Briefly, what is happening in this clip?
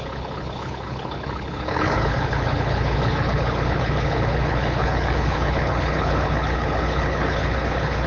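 Scania R143 tipper truck's V8 diesel engine running steadily.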